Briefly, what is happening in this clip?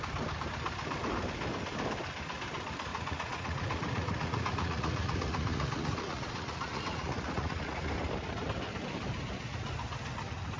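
Single-cylinder diesel engine of a công nông farm tractor-truck chugging steadily as it hauls a full load of sand.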